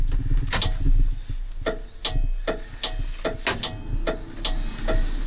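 Flasher relay of a 1960s Ford fire truck clicking steadily, about three clicks a second, beginning just under a second in: the emergency flashing-light circuit is switched on and working.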